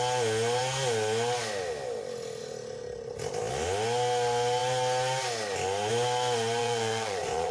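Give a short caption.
Two-stroke chainsaw cutting into a tree under load.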